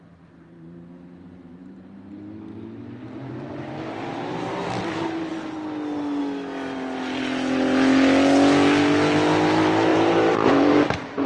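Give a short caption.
Maserati MCXtrema's 3.0-litre twin-turbo V6 at full load on track, its pitch climbing as the car accelerates and grows louder.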